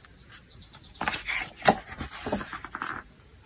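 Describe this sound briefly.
Sketchbook pages being turned by hand: soft paper rustles and flaps in several short bursts.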